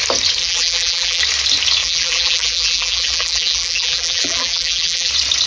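Hot oil in a wok sizzling and crackling steadily as sliced vegetables deep-fry briefly and are stirred with a metal skimmer, with two faint knocks. The vegetables are being flash-fried for a few seconds to seal them before the stir-fry.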